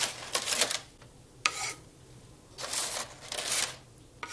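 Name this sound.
spatula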